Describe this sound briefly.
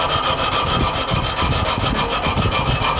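Hand file scraping back and forth on a steel knife blank held in a vise, shaping the handle's finger grooves.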